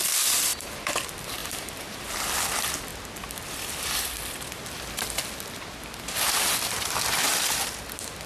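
Dry fallen leaves and twigs crunching and rustling in irregular bursts, with a sharp snap about a second in.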